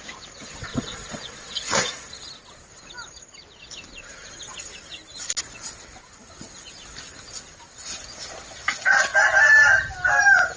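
A rooster crowing in several broken phrases about nine seconds in. Earlier, about one and a half seconds in, a single sharp knock, the loudest sound.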